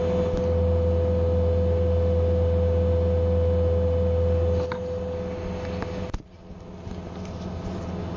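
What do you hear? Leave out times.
Skid steer's diesel engine running steadily under working load, with a constant high whine over the engine hum.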